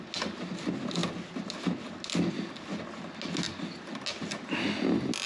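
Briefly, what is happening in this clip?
Handling noise of electrical wiring work: lineman's pliers twisting copper wires together and plastic wire nuts being screwed onto the splices, with irregular clicks, scrapes and plastic rattles from the thermostat body.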